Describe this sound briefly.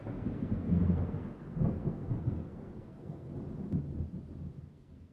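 Thunder rumbling.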